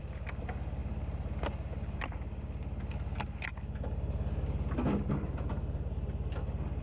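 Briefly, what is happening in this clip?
Chainsaw cutting through a rowan limb, its pitch sagging under load as the saw struggles with wood of this size.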